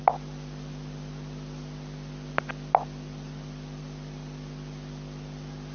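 Two short, plopping taps about two and a half seconds apart, each with a faint click or two just before it, over a steady low hum. They fit fingertip taps on a smartphone touchscreen while navigating the app's save-to-gallery menus.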